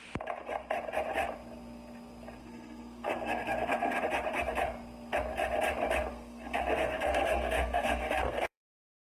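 A carrot being grated by hand on a flat stainless-steel grater, in runs of quick back-and-forth scraping strokes with short pauses between them. The sound cuts off abruptly near the end.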